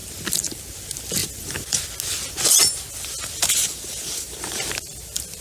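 Raw moose meat being handled on a wooden cutting board: a few separate wet slaps and squishes, the loudest about two and a half seconds in.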